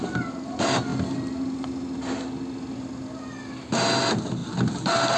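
Epson ink-tank inkjet printer running a photocopy job: a low steady hum with a few soft clicks, then two short, louder mechanical whirring bursts, a little over three and a half seconds in and again near the end.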